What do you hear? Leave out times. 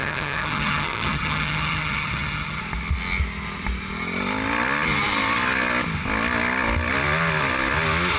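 Motocross dirt bike engine, heard from on board while riding, revving up and down again and again as the rider works the throttle and gears around the track. There are several quieter stretches off the throttle.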